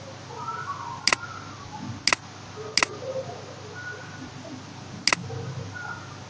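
Computer mouse button clicking: four sharp single clicks, unevenly spaced, over a faint low hum.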